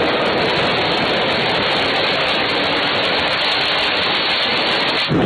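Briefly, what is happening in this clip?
Street-racing cars at full throttle heard from a moving car alongside: a loud, steady rush of engine, wind and road noise.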